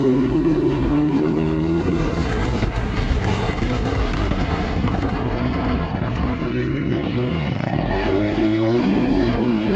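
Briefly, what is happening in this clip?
Dirt bike engine racing hard, its pitch climbing and dropping back over and over as the throttle is worked on and off around the track.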